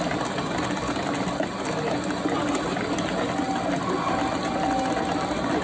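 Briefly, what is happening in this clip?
Commercial planetary stand mixer running, its motor and gears going steadily while the beater churns a bowl of blueberry buttercream, with a constant rattle of small clicks.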